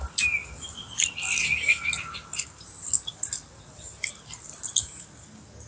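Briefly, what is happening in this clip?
Close-up eating sounds: chewing, with fingers picking and pulling apart deep-fried fish and rice. A string of short, sharp clicks and crackles.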